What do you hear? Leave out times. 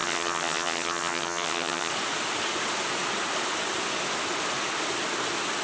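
Steady rush of a small waterfall and stream.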